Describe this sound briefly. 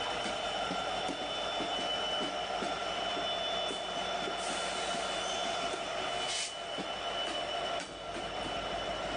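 A double-stack container train passing close by, with its mid-train EMD SD70 diesel locomotive running as it goes past. A steady high whine sounds over the engine.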